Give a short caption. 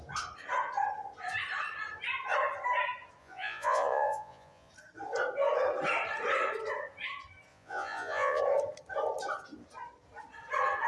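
Dogs barking in an animal shelter's kennel room, bark after bark with only brief pauses.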